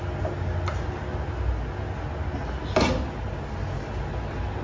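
Metal spoon scooping curry from a cooking pan onto a plate, with a few light clicks and one louder knock of the spoon against the pan about three seconds in. A steady low hum runs underneath.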